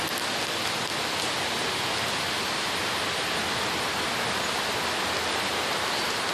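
Steady, even rushing noise, like moving water or wind, with a few faint clicks in the first second and a half.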